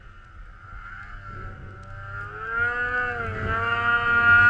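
Snowmobile engine running, its steady note growing louder from about one and a half seconds in as a sled comes up close, with a brief dip in pitch about three and a half seconds in as the throttle eases.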